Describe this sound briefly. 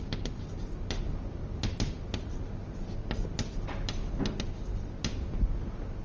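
Chalk writing on a chalkboard: irregular sharp taps and short scratching strokes as words are written.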